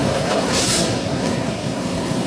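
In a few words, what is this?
gilding machine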